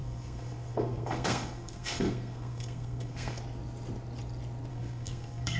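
Close eating sounds: chewing with a few short wet smacks and clicks, the loudest about one and two seconds in, over a steady low hum.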